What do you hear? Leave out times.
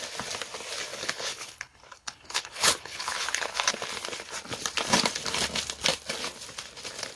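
Mail packaging around a manga volume being torn open and crumpled by hand.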